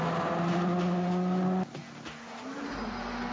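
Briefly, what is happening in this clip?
Škoda Fabia rally car's engine at high revs on a fast run, the pitch climbing and dropping sharply with each gear change.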